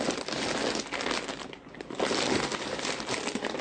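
Plastic packaging crinkling and rustling as a plush toy in a clear plastic bag is pulled out of a plastic mailer bag, almost continuous with a brief lull about halfway.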